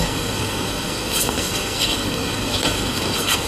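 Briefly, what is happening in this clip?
Stiff printed card bookmarks handled and slid against one another: soft scattered clicks, taps and paper rustles.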